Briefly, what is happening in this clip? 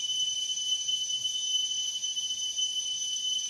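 A steady, high-pitched chorus of insects, probably crickets, drones without a break. Faint clicks and rustles come at scattered moments as the bean vines are handled.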